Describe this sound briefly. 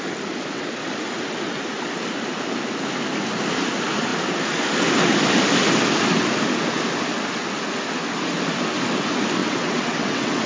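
Sea surf breaking and washing over rocks.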